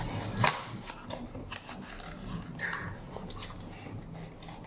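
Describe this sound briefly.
Cardboard box and plastic packaging being handled and opened: scattered light clicks, knocks and rustles.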